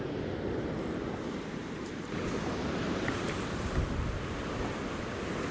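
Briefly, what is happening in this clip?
Surf breaking and washing up a shingle beach.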